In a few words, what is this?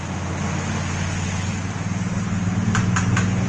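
motor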